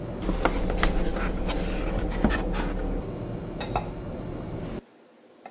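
Eggs being lifted out of a paper-pulp egg carton: a run of light taps, knocks and scrapes of shell on pulp, over a steady low hum that cuts off suddenly near the end.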